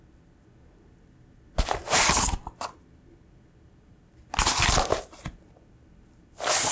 Taurus G2c Fabric Holster
Holstering my 9mm Taurus G2c in a Crosman fabric holster fastened with plastic buckle. Varied speeds. With and without unbuckle clicks. Multi-Purpose. Recorded indoors using a Blue-Yeti microphone. Cleaned in Audacity.
G2C, backpack, pistol, velcro, fabric, glock, drop, holster, belt, slide, equipment, zip, click, firearm, Taurus, gun, inventory, weapon, pick-up, bag, unzip, buckle, inspect